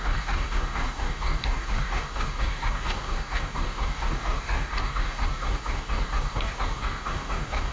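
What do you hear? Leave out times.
Small fishing boat's engine idling steadily, a low, rapid chugging with no change in speed.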